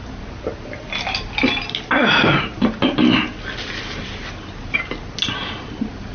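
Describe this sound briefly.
Table sounds around a drink and a plate.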